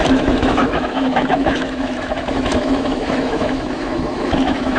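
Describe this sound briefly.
Mountain bike clattering and rattling over a rough dirt trail at speed, tyres crunching on dirt and debris, with a steady whine from the CYC Photon electric mid-drive motor.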